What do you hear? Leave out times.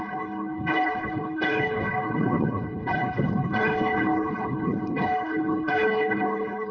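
Church bell in a wooden bell tower ringing in a steady, even rhythm, each stroke's ring carrying on under the next.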